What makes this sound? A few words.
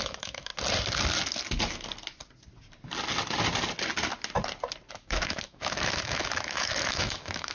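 plastic bag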